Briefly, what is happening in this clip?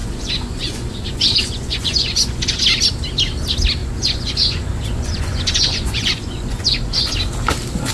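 Small birds chirping and twittering in quick high bursts, one after another.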